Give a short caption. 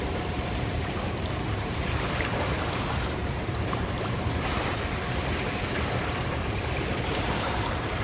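Steady rushing of choppy river water along a rocky bank, mixed with wind on the microphone.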